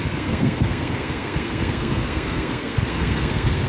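Low, steady rumbling noise with two soft thumps a little under a second in.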